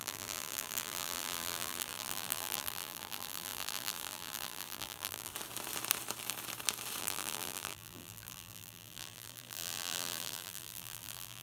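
Water leaking from the seam of a stovetop espresso maker sizzling and crackling on the hot electric burner, with many fine crackles; it drops to a quieter hiss about seven and a half seconds in. The sizzle is the sign of the pot leaking at its seam, with pressure escaping there.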